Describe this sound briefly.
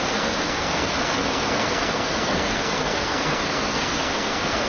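Steady rain, an even hiss with the occasional slightly louder drop.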